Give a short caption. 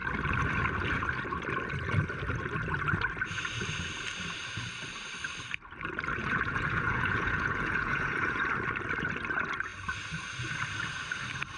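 Scuba breathing heard underwater.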